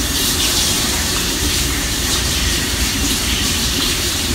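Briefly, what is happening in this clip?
Kitchen tap running steadily while a spoon is rinsed under it.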